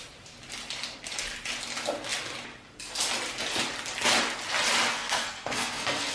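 Plastic packaging crinkling and rustling as a courier poly mailer and a black plastic bag are pulled open and off a cardboard box, in irregular bursts, with a sharp knock near the end.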